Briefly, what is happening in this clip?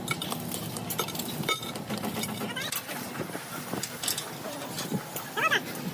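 Hand spreader scraping and tapping filler putty onto the steel drum of a concrete mixer.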